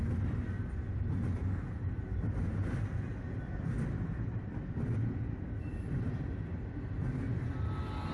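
Model trains running on layout track, a steady low rumble. Near the end a multi-note horn begins sounding and holds.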